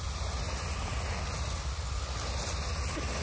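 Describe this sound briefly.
Small rope-start engine driving a pesticide spray pump, running steadily, with wind buffeting the microphone.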